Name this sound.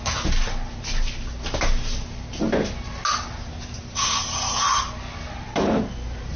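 spray bottle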